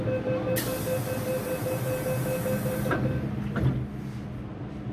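MTR M-Train door-closing warning: a rapid beeping tone for about three and a half seconds, with a loud hiss over most of it. The doors bump shut about three seconds in, followed by a second knock a moment later, over the steady hum of the stopped train.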